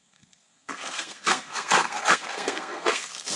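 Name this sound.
shovel digging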